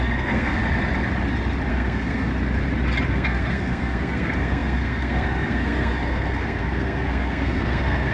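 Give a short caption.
Diesel engine of a hi-rail grapple truck running steadily while it works its grapple at the track.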